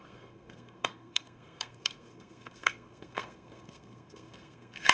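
Scattered light clicks and knocks from a CAA Roni C-G2 polymer carbine conversion kit being handled and turned over in the hands, with one louder click near the end.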